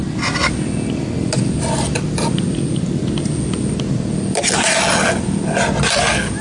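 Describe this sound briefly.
Metal fork and aluminium camping pot scraping and clinking against a plate as instant noodles are tipped out and mixed. Scattered short clicks and scrapes.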